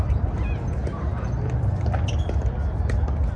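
Pickleball paddles striking a plastic ball: a series of sharp pops from this court and neighbouring ones, the loudest right at the start, over a steady low rumble.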